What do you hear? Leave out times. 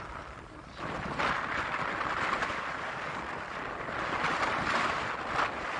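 Wind rushing over the microphone of a moving camera, swelling and easing in gusts.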